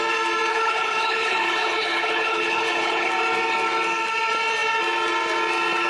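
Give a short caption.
Many horns blown together by a crowd of demonstrators: a loud chorus of held notes at several pitches, some of them stopping and starting, with a few notes that rise and fall.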